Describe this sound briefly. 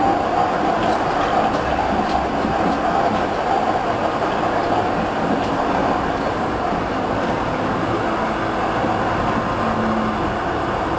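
EGT6 tram running on its rails, heard from the driver's cab: a steady rumble of wheels and motors with a faint hum.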